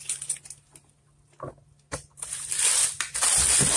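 Dry corn husks crinkling and rustling as a husk-wrapped block of cane-sugar dulce (panela) is handled and unwrapped. It is mostly quiet with a few faint knocks at first; the crinkling starts about halfway through and keeps on irregularly.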